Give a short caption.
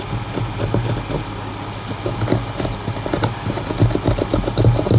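Cotton swab scrubbing a printed circuit board, giving faint scratching with many small clicks and taps as the board is handled. The swab is cleaning residue off the board.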